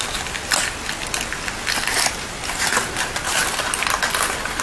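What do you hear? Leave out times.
Foil-wrapped chocolate egg being broken open by hand: the foil crinkles and the chocolate shell crackles and clicks.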